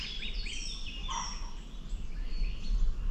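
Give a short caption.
Free-range chickens calling amid a dense chorus of short, high chirps and twitters from birds.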